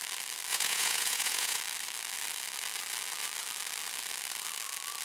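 Ground fountain firework spraying sparks, a steady hissing crackle made of many fine rapid pops.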